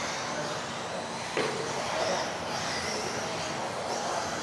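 Electric RC off-road buggies racing on an indoor carpet track, their motors whining and gliding up and down in pitch as they accelerate and brake. A single sharp knock comes about one and a half seconds in.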